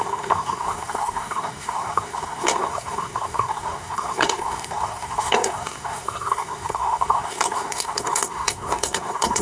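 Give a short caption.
A cloth rubbed over small wooden blocks, making a continuous squeaky scrubbing.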